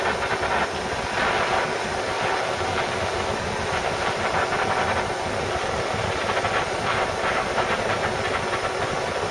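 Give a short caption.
Handheld gas blowtorch flame hissing steadily as it heats a powder-coated lead fishing weight to melt the coating to a shiny finish.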